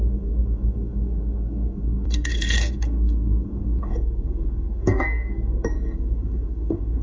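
A short rattle about two and a half seconds in, then a few light clinks of a stainless steel mesh tea infuser against a ceramic mug, one with a brief ring.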